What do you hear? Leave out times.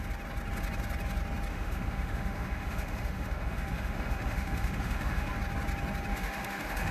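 Class 50 diesel locomotive's 16-cylinder engine running as the locomotive draws slowly up to and alongside the listener.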